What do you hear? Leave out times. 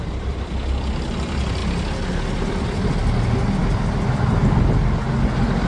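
Class 108 diesel multiple unit running.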